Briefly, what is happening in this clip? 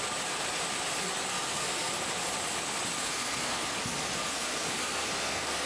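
Automatic piston-type oil filling machine and its bottle conveyor running: a steady mechanical whir with a thin, steady high tone running through it.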